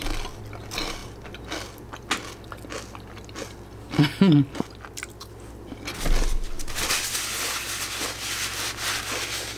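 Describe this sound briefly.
A person biting and chewing crunchy food close to the microphone, with many short sharp crunches throughout.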